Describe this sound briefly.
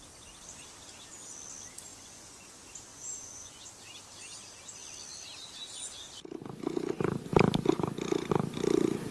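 A run of cut-together animal sounds.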